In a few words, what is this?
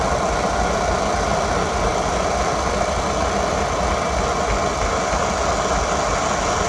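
model locomotive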